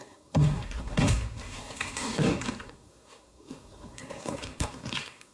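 Cardboard boxes and foam packing being handled: a graphics card's retail box pulled out of its cardboard shipping carton, with rustling, scraping and a few thunks, the loudest about two and a half seconds in.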